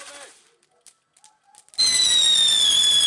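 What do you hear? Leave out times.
Whistling firework going off.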